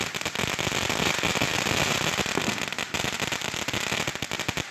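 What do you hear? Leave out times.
Fire Dancer fountain firework spraying sparks with a steady, dense crackle.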